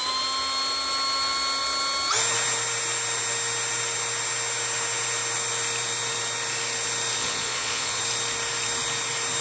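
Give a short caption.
Electric drill spinning a small mixing paddle in a plastic cup of liquid, a high motor whine.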